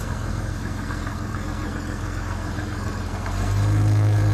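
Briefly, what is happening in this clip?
Car engine running.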